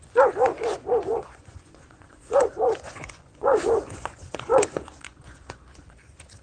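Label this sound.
puppy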